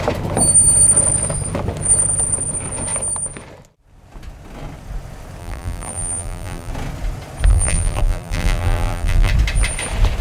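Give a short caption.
Lifted Ram Power Wagon pickup crawling down a steep rocky trail: engine running low with tyres grinding over rock, and short high-pitched squeals now and then.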